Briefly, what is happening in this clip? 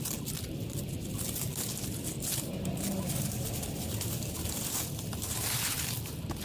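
Irregular rustling and crackling of dry plant debris being cleared from a flower bed.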